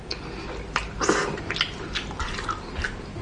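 Close-miked wet eating sounds from slurping and chewing spaghetti: a string of short wet smacks and clicks, with a longer slurp of noodles a little under one and a half seconds in.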